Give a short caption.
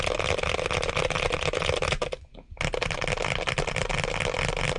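Typing on a modded James Donkey A3 mechanical keyboard with Gateron Orange switches and MT3 profile ABS keycaps.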